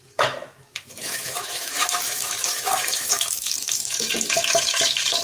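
Fresh cooking oil added to a hot non-stick kadai and stirred with a wooden spatula: a sharp knock about half a second in, then a steady crackling sizzle of the heating oil.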